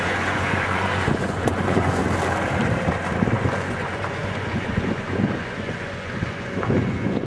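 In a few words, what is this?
SUV engine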